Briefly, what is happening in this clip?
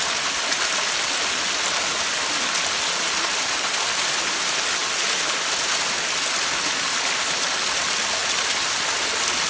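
Fountain water splashing steadily into a stone basin and spilling over its rim.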